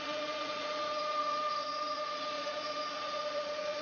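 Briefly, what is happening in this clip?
Multi-spindle CNC router cutting particleboard: a steady high spindle whine over the hiss of the bit routing through the board.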